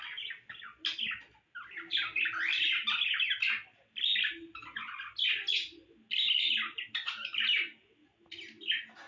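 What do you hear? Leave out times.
Pet budgerigars chattering in quick, irregular runs of chirps.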